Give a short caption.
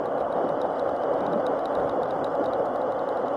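Steady rushing noise of a Razor MX500 electric mini dirt bike being ridden over paving, with a faint, rapid, even ticking.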